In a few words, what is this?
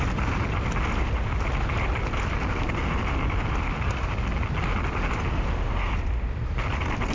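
mountain bike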